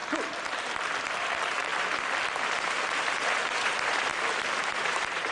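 Audience applauding, a dense run of clapping that starts abruptly and thins out near the end.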